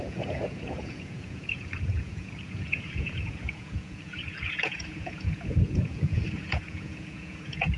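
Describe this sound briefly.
Wind buffeting the microphone and water slapping against a wooden boat, with scattered light knocks and rustles as a fine mesh gill net is hauled in over the side by hand.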